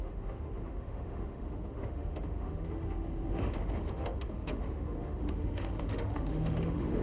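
Daihatsu Hijet kei truck driving in 4WD over rough riverbed gravel, heard from inside the cab: its small three-cylinder engine drones steadily under load while the stones and the cab give off a run of clatters and knocks. The engine gets louder about seven seconds in.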